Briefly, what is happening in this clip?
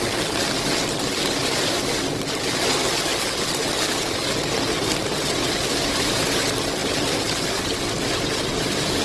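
Heavy rain beating on a moving car's roof and windshield, with tyres hissing on the flooded highway, heard from inside the car.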